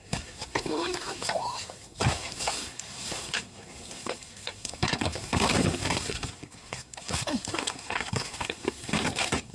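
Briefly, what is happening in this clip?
Tomatoes being handled and dropped into a thin aluminium foil tray.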